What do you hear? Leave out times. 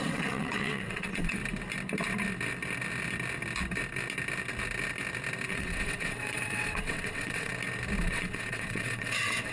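Race car engine running steadily, heard from under the front suspension, with scattered clicks and knocks.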